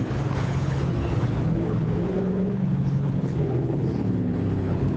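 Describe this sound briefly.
Car engines running loud and low, their pitch rising and falling as the cars are revved while driving slowly past.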